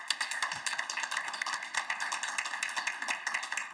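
Audience applauding: many hands clapping, starting suddenly and dying away near the end.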